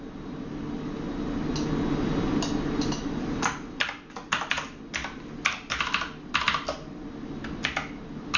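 Keys clacking on a computer keyboard in short irregular runs from about three and a half seconds in, as two config lines are entered. Before the typing, a low hum swells and then fades.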